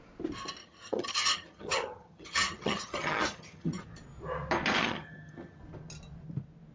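Metal cutlery and ceramic plates clattering and clinking as a dinner table is set: several bunches of clatter, one leaving a brief ringing clink about four and a half seconds in.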